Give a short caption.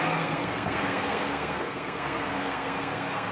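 Steady din of a claw-machine arcade: a constant wash of machine noise.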